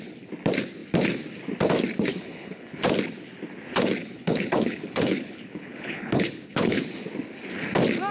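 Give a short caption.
Rifle fire from several shooters.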